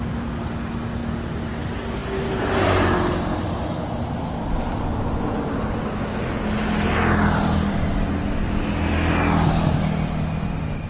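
Small portable electric washer pump running steadily with a low hum while its hose sprays water, with road traffic passing three times as rising-and-falling rushes. The sound cuts off abruptly at the end.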